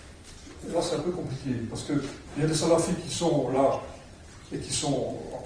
Wavre, Belgique - Conference
A conference about radicalism, made by Alain Grignard, an excellent islamologist. During a very too short hour, he explains how people could dive in a radicalism way of thinking. Recorded in the Governor's institution in Wavre.
Wavre, Belgium, 25 January 2017, ~11:00